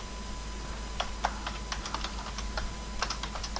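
Computer keyboard being typed on: irregular runs of keystrokes, several a second, as a line of code is entered.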